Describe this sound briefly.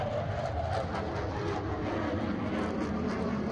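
Aircraft engine noise from an airplane flying high overhead: a loud, steady rumble that holds without breaks.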